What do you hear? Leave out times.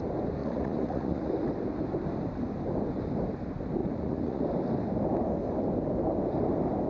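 Wind buffeting the microphone as a loud, steady rumble.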